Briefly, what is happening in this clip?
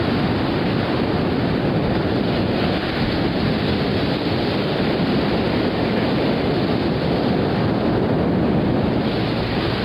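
Ocean surf washing in steadily, mixed with wind buffeting the microphone as a low rumble.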